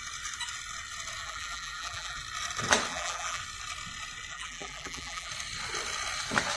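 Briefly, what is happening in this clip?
Model train locomotive running on the track during a speed-measurement run.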